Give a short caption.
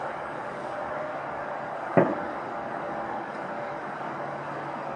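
Distant fireworks going off: about eight sharp, irregular bangs, some in quick pairs.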